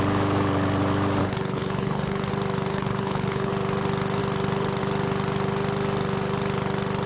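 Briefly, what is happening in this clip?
Powersmart walk-behind mower's engine running steadily at a constant speed just after a cold start, its cleaned carburettor now delivering fuel.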